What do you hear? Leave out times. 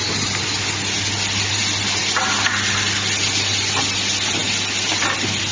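Automatic woodworking cutting, drilling and insert-fitting machine running: a steady motor hum under a broad hiss.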